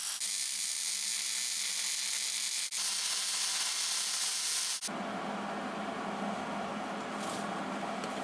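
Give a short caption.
MIG welding on steel frame tubing: a steady crackling hiss from the wire-feed welder.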